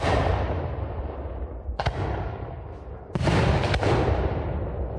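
Aerial firework shells bursting one after another, about six loud reports with the heaviest at the start and near the end, each trailing off in a long rolling echo.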